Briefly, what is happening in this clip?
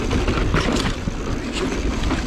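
Mountain bike riding along a dirt trail: steady tyre and wind noise with a heavy low rumble, broken by a few sharp knocks from bumps in the trail.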